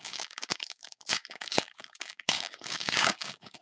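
Foil wrapper of a Panini Select basketball card pack crinkling and crackling in uneven bursts as hands tear and crumple it.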